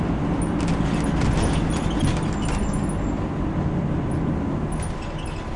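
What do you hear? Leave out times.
Riding inside a 2001 diesel city bus under way: the engine runs steadily under road noise, with occasional knocks and rattles from the body and fittings.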